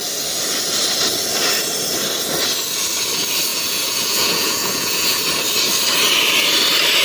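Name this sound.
welding torch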